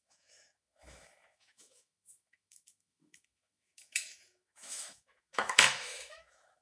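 Small clicks and rustles of a smartphone and its SIM tray being handled at close range, with a louder harsh rustle, possibly a breath, about five seconds in.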